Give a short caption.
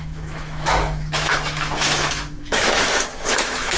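An irregular run of short rustling, scraping swishes, quick and uneven.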